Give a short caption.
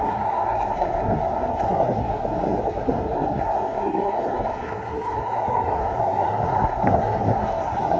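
Several air-raid sirens wailing at once, each rising and falling slowly and out of step with the others, warning of an incoming missile attack. The sound changes abruptly a few times as one recording gives way to another.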